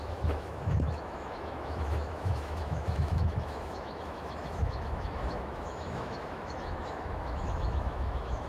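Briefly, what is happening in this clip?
Golf driver striking a ball off the tee.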